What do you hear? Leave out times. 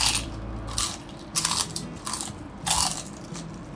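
Close-up eating sounds.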